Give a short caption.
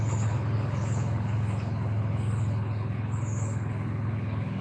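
A vehicle engine running with a steady low hum, easing off slightly.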